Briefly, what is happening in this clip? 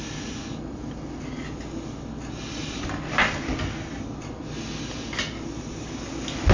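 Handling noises at a metal baking tray of set toffee.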